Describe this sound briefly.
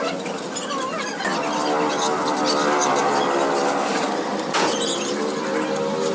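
Mason's steel trowel scraping and tapping mortar on bricks.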